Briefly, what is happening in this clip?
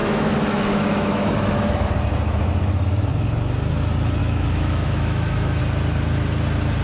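John Deere tractor's diesel engine running steadily under load as it pulls a disc mower-conditioner through hay.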